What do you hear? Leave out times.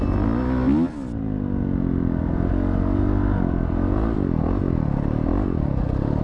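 Honda CRF450RX dirt bike's single-cylinder four-stroke engine, heard from the rider's own bike, revving up and down over and over as the bike accelerates and shifts while riding.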